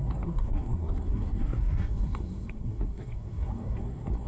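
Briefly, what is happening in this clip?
Car cabin road and engine noise picked up by a dash cam: a steady low rumble from a BMW 335i's turbocharged straight-six and tyres, easing as the car slows.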